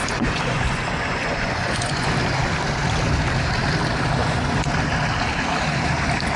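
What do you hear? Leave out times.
Steady rushing outdoor background noise, with a handful of sharp clicks scattered through it from handling a baitcasting reel and a lure.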